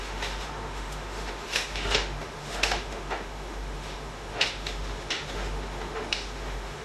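Paper instruction leaflet being unfolded and handled, giving a string of short, sharp crinkles and rustles, the loudest a little over one and a half seconds in, with a faint low hum underneath.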